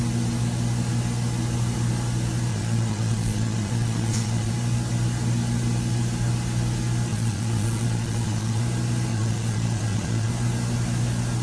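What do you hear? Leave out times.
Steady electric motor hum with a low drone and fainter overtones, from the high-pressure misting pump of a greenhouse evaporative cooling system running while it sprays mist at about 150 psi.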